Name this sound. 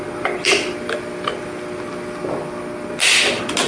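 transmission parts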